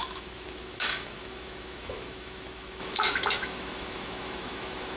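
A few faint clicks and small ticks from a small glass essential-oil bottle being handled and tipped over a metal wax pour pitcher while the oil is added: one sharper tick about a second in and a couple more a little after the middle, over a faint steady hum.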